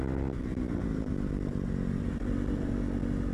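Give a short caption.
Motorcycle engine under way, its pitch climbing and dropping several times as the throttle is rolled on and off through a run of bends.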